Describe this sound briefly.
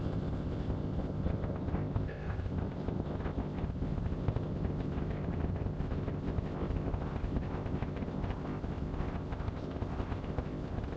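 Loud, steady wind rush buffeting an action camera's microphone as a road bike descends at speed.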